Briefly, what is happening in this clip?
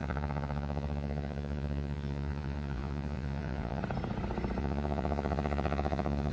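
Boeing Vertol 107-II tandem-rotor helicopter in flight on approach, rotor and turbine engine noise.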